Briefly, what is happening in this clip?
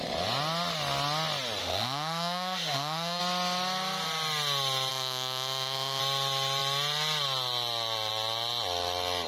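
Two-stroke chainsaw running at high revs as it cuts into a teak trunk.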